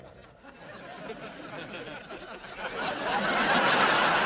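Sitcom studio audience laughter, rising from scattered chuckles into a full wave of laughing that peaks near the end.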